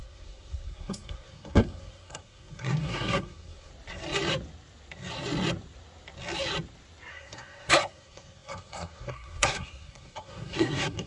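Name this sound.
file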